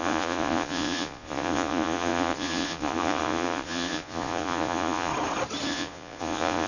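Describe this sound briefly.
Drill press boring out a 1/4-inch pilot hole to 3/4 inch in steel plate.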